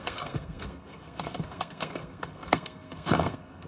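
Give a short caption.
Hands rummaging in a cardboard box of packed parts.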